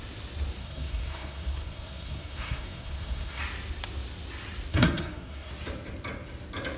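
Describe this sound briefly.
Pork tenderloin sizzling on a steel grill grate over hot wood embers.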